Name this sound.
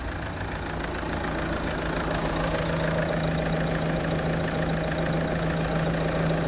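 diesel engine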